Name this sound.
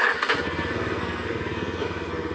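motorcycle engine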